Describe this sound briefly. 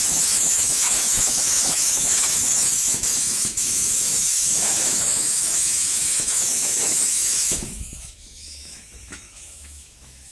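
Compressed air hissing loudly from an air blow gun on an air line, blowing sanding dust off a sanded panel.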